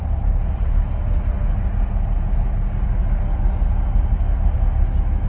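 A boat's engine runs steadily under way, a continuous low rumble with a faint hum above it, mixed with wind and water noise.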